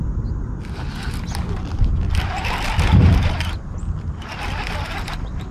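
Baitcasting reel being cranked to bring in a hooked bass, the reel's gears whirring in three spells of about a second each.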